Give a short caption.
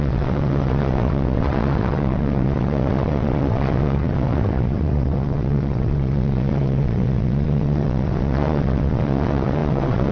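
Large single-cylinder four-stroke enduro motorcycle engine running at a steady riding pace on a dirt track, heard loud from on the bike, with a constant rush of riding noise and short surges in throttle.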